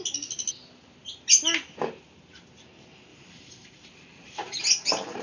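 Pet lovebirds chirping: a quick run of high chirps near the start, then loud shrill calls about one and a half seconds in and again near the end.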